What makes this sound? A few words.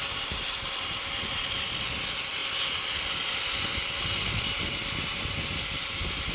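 angle grinder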